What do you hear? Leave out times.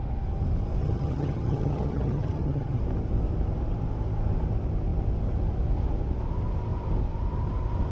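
Honda Click 125 scooter's single-cylinder engine running under way, with a dense low rumble of wind and road on the microphone.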